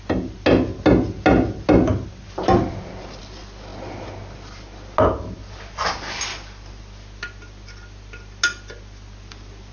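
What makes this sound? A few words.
metal knocking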